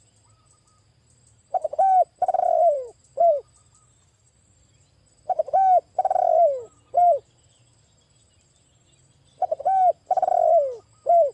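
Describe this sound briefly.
Spotted dove cooing. A three-note phrase.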